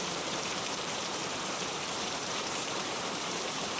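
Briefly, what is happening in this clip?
Steady rain falling on a car's windshield and body, heard from inside the cabin as an even hiss with faint scattered drop ticks.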